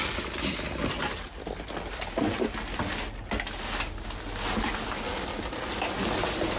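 Rummaging through trash by hand: plastic garbage bags and plastic fruit packs rustling and crinkling, with scattered sharp knocks as cardboard boxes and clamshells are handled.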